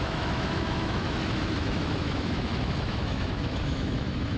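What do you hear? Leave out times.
Race car engine running hard under steady wind and road noise.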